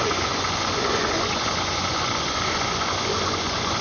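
Steady high hiss of an outdoor insect chorus, with no distinct clicks or strikes standing out.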